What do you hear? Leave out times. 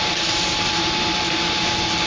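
Steady mechanical hum with a constant thin whine running under it, broken by a few faint knocks.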